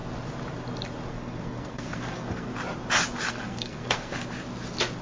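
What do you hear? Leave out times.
A knife cutting through a chocolate-chip castella sponge cake.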